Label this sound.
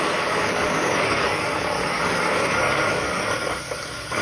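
power tool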